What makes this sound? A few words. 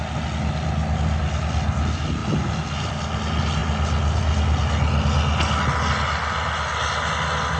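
tractor engine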